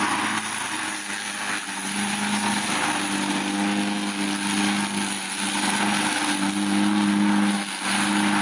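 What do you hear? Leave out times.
Walk-behind bagging lawn mower running.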